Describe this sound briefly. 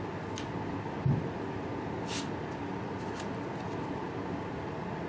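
A few short clicks and scrapes of Fournier 2818 plastic playing cards being drawn from a spread on a felt table.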